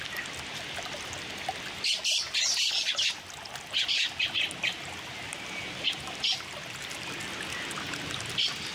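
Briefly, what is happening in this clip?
Fieldfare fledglings calling: many short, high calls, alone or in quick runs of several, over a steady background hiss.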